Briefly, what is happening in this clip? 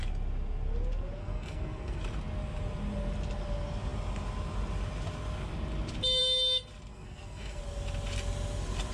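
Excavator diesel engine and hydraulics working steadily during backfilling, with a whine that rises and falls in pitch as the hydraulics load.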